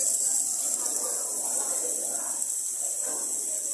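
Raw marinated meat and chicken sizzling on a tabletop electric grill plate, a steady high hiss, under faint background voices.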